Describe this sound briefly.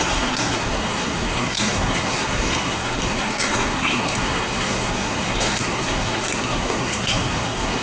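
A person eating with chopsticks: soft chewing and mouth sounds, with about a dozen sharp clicks of chopsticks against the dish, over a steady low hum.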